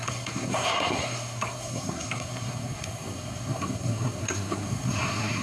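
Light, irregular small metal clicks and brief soft scraping as a hand-made centering point is fitted into the spindle of a rebushing machine over a brass clock plate, with a steady low hum underneath.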